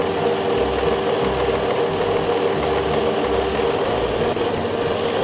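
Metal lathe running while a boring bar cuts the bore of an aluminium workpiece. A loud, steady machining noise with a strong steady note starts suddenly just after the start.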